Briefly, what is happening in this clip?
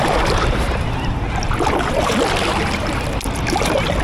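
Water lapping against the hull of a Kayak2Fish NextGen 10 fishing kayak, with scattered small knocks and clicks.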